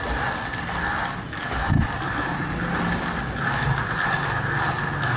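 Small hand coffee grinder being twisted by hand, a continuous grinding, ratcheting rattle, with one knock about one and a half seconds in.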